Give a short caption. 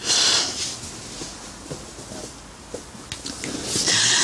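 A woman crying: two heavy, breathy sobs.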